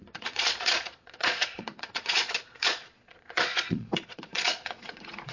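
Nerf Vortex Proton disc blaster being primed and fired from its 3D-printed disc hopper: a series of sharp plastic clacks and snaps, some in quick pairs, with a duller thump about four seconds in.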